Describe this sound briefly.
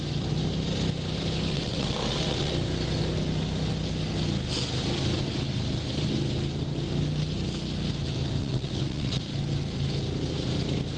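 Quad ATV engine running steadily at low trail speed, heard from the rider's own machine.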